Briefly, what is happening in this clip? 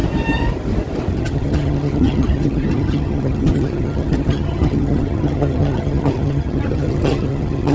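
Passenger train coach rolling slowly out of a station, heard at its open doorway: a steady low rumble of the running gear with frequent, irregular clicks and knocks of the wheels on the rails.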